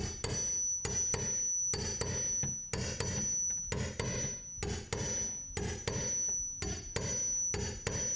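Hammer tapping on a tool held against a steel door, about three blows a second, each with a metallic ring, denting the old screw holes in slightly so filler can sit below the surface.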